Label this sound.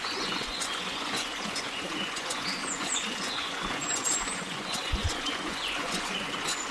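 pouring water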